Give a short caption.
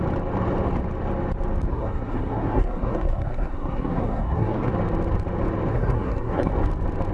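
Harley-Davidson Sportster 883's air-cooled Evolution V-twin running under way, heard through a tapered muffler with its baffle fitted.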